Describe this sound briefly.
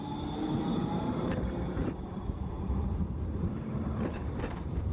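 Pesa Swing low-floor tram pulling away, its electric traction drive whining upward in pitch over a low rumble, with sharp wheel clicks over rail joints.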